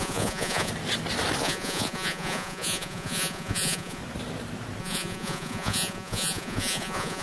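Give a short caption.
Felt-tip marker drawing on a paper card: a faint string of short, irregular strokes as shapes are drawn.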